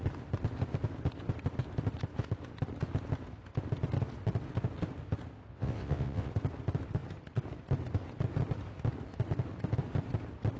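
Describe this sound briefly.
Maltese daytime fireworks battery.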